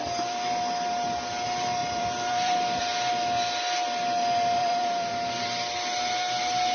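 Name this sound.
vacuum cleaner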